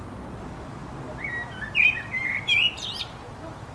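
Eurasian blackbird singing one phrase, starting about one and a half seconds in: a few warbled notes that end in a higher twitter.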